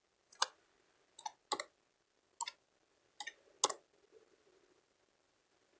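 Computer keyboard keys clicking in a short burst of typing: about ten sharp keystrokes, several in quick pairs, stopping about four seconds in.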